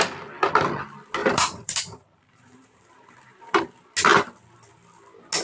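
Metal Beyblade tops, Fang Leone and Pegasus, in a plastic stadium: a burst of rattling as a top is launched in, then sharp metallic clacks as the spinning tops collide, about six separate hits spread out with short quiet gaps between.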